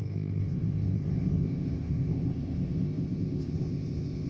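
Airliner cabin noise: a steady, loud low rumble of engines and airflow heard from inside the passenger cabin.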